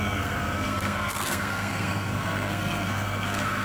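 Wahl Classic Series electric hair clipper running with a steady low hum while cutting hair held up on a comb; a short burst of noise about one and a half seconds in.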